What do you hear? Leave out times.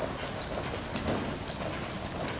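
Hoofbeats of a Quarter Horse loping on a soft sand arena floor, a repeated muffled beat of hooves striking and scuffing the dirt.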